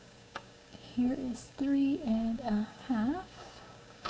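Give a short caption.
Card stock handled and shifted on a paper trimmer.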